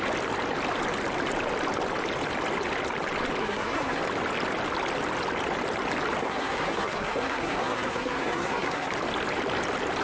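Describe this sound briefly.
Steady rushing water, a dense even hiss with no breaks.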